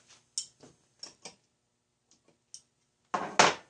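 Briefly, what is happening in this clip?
Steel wrenches and small metal parts clicking and knocking on a wooden workbench and against the engine as a wrench is picked up and tried on a fitting of a model steam engine.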